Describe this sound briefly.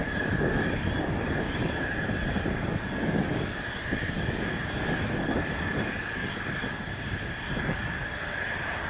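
Mitsubishi F-2 fighter's single F110 turbofan running on the ground, a steady high whine. Gusts of wind buffet the microphone underneath it.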